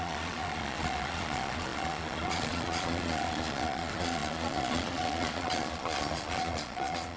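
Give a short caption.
A Japanese level-crossing warning bell rings steadily throughout.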